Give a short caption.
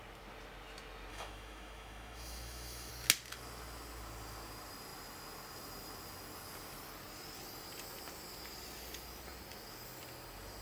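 A few short clicks over a steady low hum and faint hiss.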